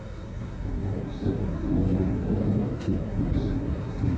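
Thunder rolling after a lightning flash: a deep rumble that swells about a second in and keeps rumbling, with a sharp crack about three seconds in.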